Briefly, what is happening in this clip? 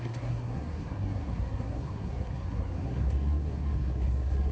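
LiAZ-6213.22 city bus running along the road, heard from inside the passenger cabin.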